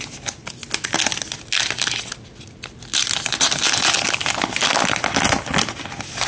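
Crinkly wrapper of a Topps Archives baseball card pack tearing and crackling as it is ripped open by hand. The crackles come in spurts and are busiest in the second half.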